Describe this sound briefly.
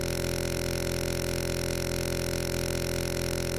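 A steady, unchanging buzzing drone made of many fixed tones, holding one level throughout with no breaks or changes.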